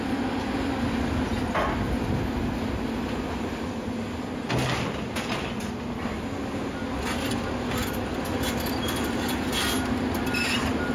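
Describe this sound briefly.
Volvo EC480EL excavator's diesel engine running steadily as it works demolition rubble.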